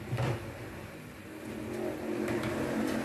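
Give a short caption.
Metal spoon clinking against the aluminium pressure cooker as salt goes in and the tripe is stirred: a few sharp clinks.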